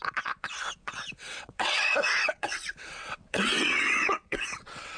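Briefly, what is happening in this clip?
A person coughing and clearing their throat in a run of bursts, with voice-like sounds in between.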